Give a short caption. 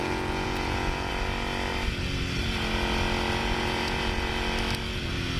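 Ducati Hypermotard's V-twin engine running on the road under way, heard from the rider's seat. Its note breaks, rises and falls several times as the throttle and gears change.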